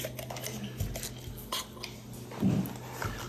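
Small handling noises on a cloth-covered tabletop: scattered light clicks and a few soft bumps as a glass jar of latex glue is brought out and set down, the strongest bump about two seconds in. A low steady hum runs underneath and drops out for a while in the middle.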